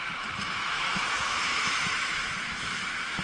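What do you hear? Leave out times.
Road traffic.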